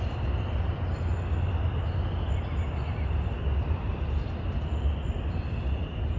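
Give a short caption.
Steady low rumbling noise, even in loudness, with faint high bird chirps repeating over it.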